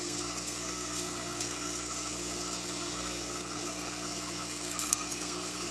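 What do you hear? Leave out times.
Aquarium air stone bubbling and filter water running, over a steady hum.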